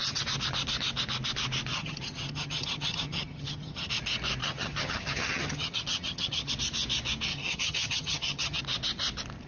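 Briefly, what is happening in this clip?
A nail file rubbed quickly back and forth over a hammered aluminium-foil ball: a rapid, even scratching.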